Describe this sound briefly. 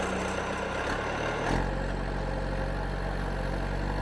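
A heavy engine idling steadily with a low, even hum.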